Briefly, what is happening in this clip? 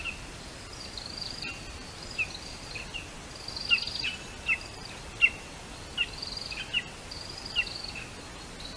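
Many short, high-pitched bird chirps, each dropping quickly in pitch, repeated irregularly over a steady background hiss.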